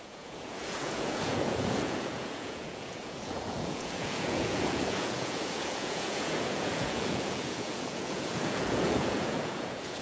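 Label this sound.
wind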